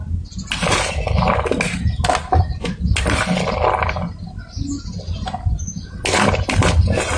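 Plastic spatula scraping sweet corn kernels out of a plastic bowl and dropping them into a blender jar: soft scrapes and light clicks, with two sharper clicks near the end.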